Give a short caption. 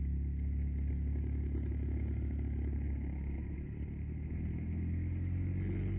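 Go-kart engine heard from on board, running hard with its pitch repeatedly rising and falling as the kart accelerates and slows through the corners.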